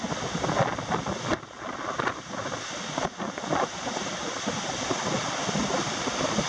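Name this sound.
ocean surf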